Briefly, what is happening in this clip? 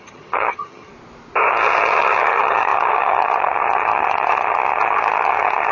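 Elecraft KX2 HF transceiver's speaker giving steady receiver static and hiss, narrowed by the sideband filter, as it is tuned across the 40-metre phone band, with few readable signals.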